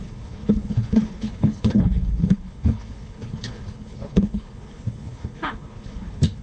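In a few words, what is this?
vent grille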